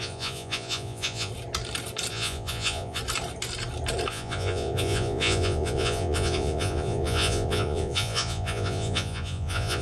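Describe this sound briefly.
Ratchet with a 10 mm socket clicking in quick runs of ticks as it runs down the reverse selector screws in a Honda B-series transmission case, over a steady low hum.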